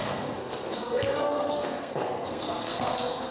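A basketball bouncing on a hard court floor, about five irregularly spaced thuds, with voices calling in the background.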